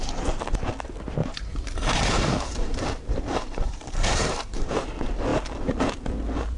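Close-miked chewing of packed shaved ice, a run of small crunches and crackles, with two louder, longer crunches as the ice block is bitten: one about two seconds in and another just after four seconds.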